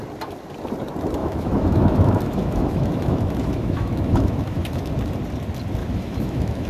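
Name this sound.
thunder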